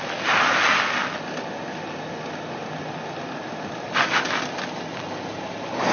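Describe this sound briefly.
Diesel engine of a 2000 Mack CH612 day cab tractor idling steadily.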